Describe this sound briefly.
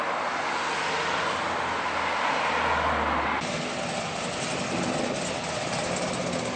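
Classic and muscle cars driving past one after another, engines running over tyre and road noise.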